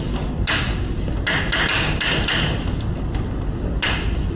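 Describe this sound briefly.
Chalk writing on a blackboard.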